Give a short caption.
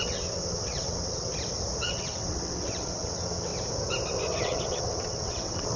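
Steady high-pitched drone of insects in a field.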